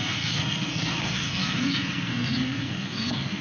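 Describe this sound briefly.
Taro leaves and hilsa fish heads sizzling in a metal kadai as the water cooks off, stirred and scraped with a metal spatula, with a few sharp knocks of the spatula against the pan.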